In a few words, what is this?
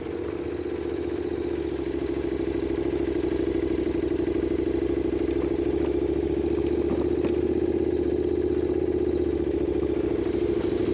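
motorcycle engine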